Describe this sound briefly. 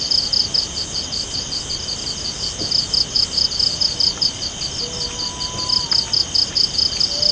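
Night insect chorus of crickets.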